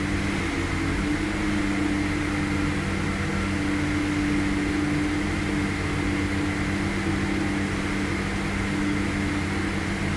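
Steady low hum and hiss of room tone picked up by the microphone, with no other sounds.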